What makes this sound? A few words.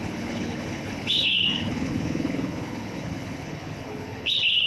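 bird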